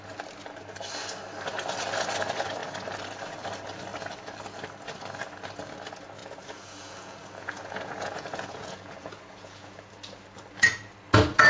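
Caramel bubbling in a stainless steel saucepan as hot cream is poured in and stirred with a spatula, over a steady low electric hum. Near the end come a few sharp knocks and clinks of utensils against the pot.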